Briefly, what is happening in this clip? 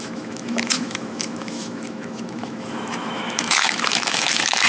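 A trading-card pack's foil wrapper crinkling as it is handled and torn open.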